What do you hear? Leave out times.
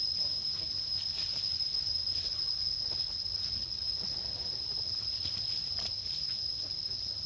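Steady high-pitched drone of insects over a low steady rumble.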